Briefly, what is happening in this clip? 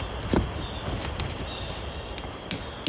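A series of about seven sharp, irregularly spaced knocks.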